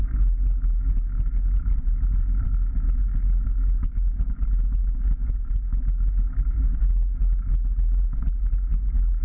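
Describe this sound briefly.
Wind buffeting the camera microphone of a moving bicycle, with knobbly-tyre rumble on the rough, muddy track and many small clicks and rattles from the bike.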